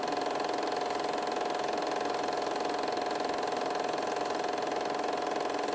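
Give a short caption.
8mm film projector running steadily: a constant mechanical whir with a steady hum, unchanging throughout.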